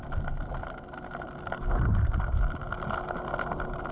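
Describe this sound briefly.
Muffled underwater sound picked up by a GoPro in its waterproof housing.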